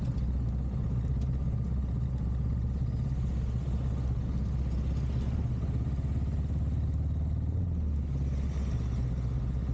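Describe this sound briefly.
A car being driven.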